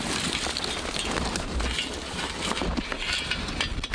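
Footsteps trudging through deep snow, an irregular run of crunches and swishes, with dry stems and clothing brushing against the microphone.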